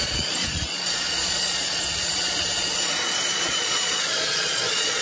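Makita cordless drill spinning a small diamond hole saw bit against a coarse (about 60 grit) sharpening stone: a steady grinding whir with a thin motor whine, dressing the bit's glazed diamond edge. It cuts off just before the end.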